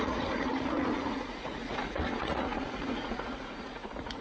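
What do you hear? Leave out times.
Mountain bike riding down a dirt singletrack.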